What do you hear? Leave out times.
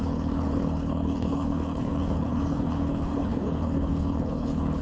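Yamaha Raptor 700R's single-cylinder four-stroke engine running through a full aftermarket CT Racing exhaust while the quad is ridden on the road.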